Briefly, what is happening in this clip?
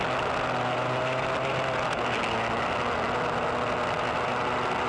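Vintage rear-engine racing kart's engine at racing speed, heard from on board the kart. It runs continuously, its pitch falling as the driver lifts for corners and climbing again under throttle.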